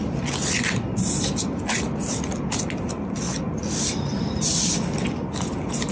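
Canadian polymer banknotes crinkling and rustling as a spread of bills is gathered into a stack and handled, in a string of short, crisp rustles.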